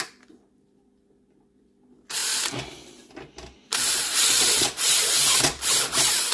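Power drill-driver driving a screw into a sandwich toaster's replacement hinge bracket. It starts about two and a half seconds in with a short burst, then runs in longer bursts with brief stops near the end.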